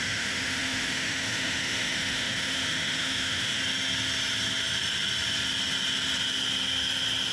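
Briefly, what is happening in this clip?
LCW1500 handheld fiber laser stripping rust from a steel tube: a loud, steady hiss with a high buzzing band and a low steady tone.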